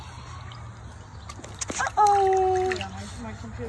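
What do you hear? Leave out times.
Small splashes and slaps as a baby's hands hit the water in a shallow plastic kiddie pool, repeated irregularly throughout.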